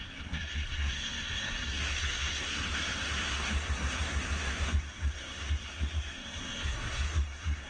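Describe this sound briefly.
Car driving at road speed: a steady rush of road and wind noise.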